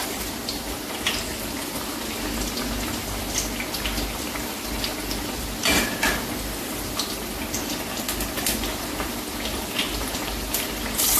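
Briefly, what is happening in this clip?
Besan-battered bottle gourd slices shallow-frying in hot oil in a frying pan: a steady sizzle full of small crackling pops, with a few sharp knocks of a slotted metal spoon against the pan.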